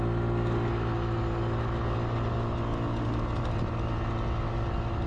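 Peugeot Speedfight 4 125 scooter's single-cylinder four-stroke engine running at a steady cruising speed while riding, with wind and road noise.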